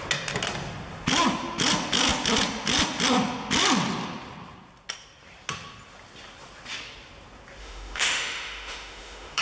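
Metal clicks and knocks as the lower strut bolt is worked out of the hub carrier clamp: a quick irregular series of sharp, slightly ringing knocks through the first half, then a few single clicks.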